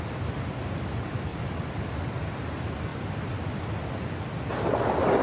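Rushing water of river rapids, a steady noisy wash. About four and a half seconds in it turns suddenly louder and fuller for about a second.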